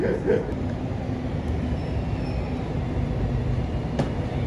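Steady low rumble of background noise, with a single sharp smack of shoes landing on concrete about four seconds in.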